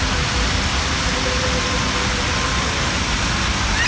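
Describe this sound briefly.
Crown Fountain's water cascading steadily down its glass-block towers and splashing onto the wet stone plaza, a constant rushing hiss.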